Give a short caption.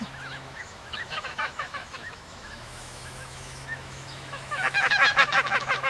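Domestic geese honking.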